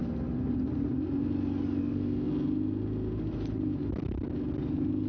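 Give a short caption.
ADL Enviro200 Dart single-deck bus heard from on board while driving, its engine running steadily with the note shifting a little as it changes speed.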